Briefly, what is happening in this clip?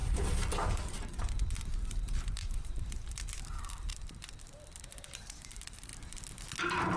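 Burning lumpwood charcoal poured from a chimney starter into a steel grill box.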